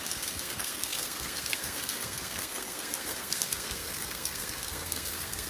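Steady heavy rain falling, with single drops ticking now and then.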